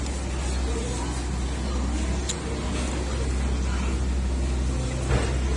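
Steady low background rumble, with a sharp click about two and a half seconds in and a brief louder knock near the end.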